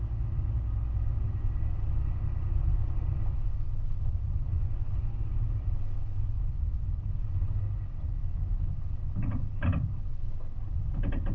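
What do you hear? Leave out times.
An off-road vehicle driving slowly over a rough, rocky dirt track, heard from a hood-mounted camera: a heavy low rumble.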